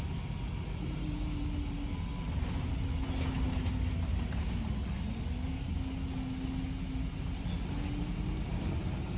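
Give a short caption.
Wright StreetLite single-deck bus under way: a steady low rumble with the diesel engine's note rising and falling as the bus speeds up and slows.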